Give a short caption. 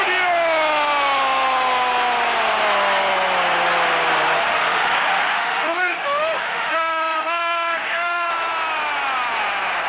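A football commentator's long, drawn-out goal cry, held on one steady high note in three long stretches with short breaks for breath.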